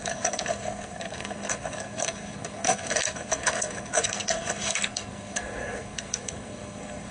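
Irregular small plastic clicks and taps as fingers work a wire-harness connector loose from a circuit board inside a radio's case, the sharpest click about three seconds in.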